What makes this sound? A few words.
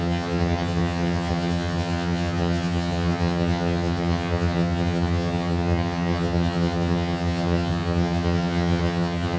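aircraft engine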